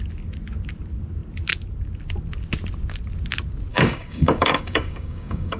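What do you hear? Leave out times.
Scattered sharp clicks and knocks of a caught giant freshwater prawn being handled and snipped with pliers in a small boat.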